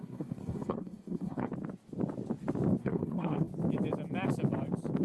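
Indistinct voices talking on board a sailing yacht under way, with a short pause near the middle. Under the voices are wind on the microphone and water rushing past the hull.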